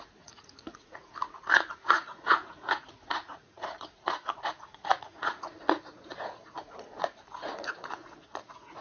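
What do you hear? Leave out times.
Close-up chewing and crunching of mouthfuls of rice, fish and raw vegetables such as young jengkol, with wet mouth sounds: an irregular run of crisp bites and crackles.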